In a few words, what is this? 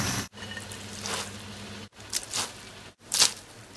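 food preparation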